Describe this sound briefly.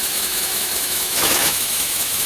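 Lego Technic electric motors driving plastic gears, a steady high whirring with a fine clicking texture.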